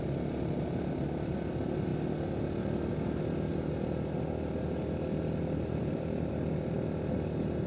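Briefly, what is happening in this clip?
Vehicle engine running steadily on the move, with road noise.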